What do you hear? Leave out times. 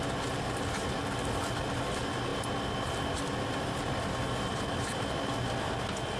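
Steady machine hum with a faint high whine, broken by a few sharp clicks of a knife tip against a plate as raw steak is cut into small pieces.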